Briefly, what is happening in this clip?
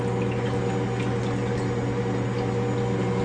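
Ankarsrum Assistent stand mixer running on low speed: its motor hums steadily as the rotating stainless bowl churns and sloshes a wet mix of water, sugar, butter and eggs against the roller.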